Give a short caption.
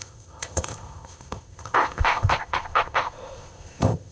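Rubber stamps on clear acrylic blocks being scrubbed and tapped on a stamp-cleaning pad in a hinged plastic case: scattered scuffs and plastic clicks.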